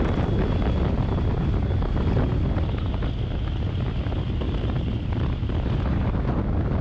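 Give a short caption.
Wind rushing over the microphone of a Honda ST sport-touring motorcycle at road speed, over steady road and engine noise.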